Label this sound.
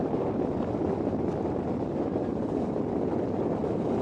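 jet ski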